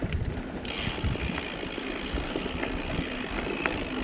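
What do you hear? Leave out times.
Mountain bike riding down a rough dirt singletrack: the tyres roll over earth, leaves and stones, and the bike jolts and rattles with uneven knocks. A steady high buzz runs through most of the stretch.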